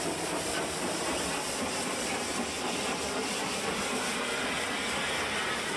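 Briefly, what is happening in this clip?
Full-size steam locomotive sounds.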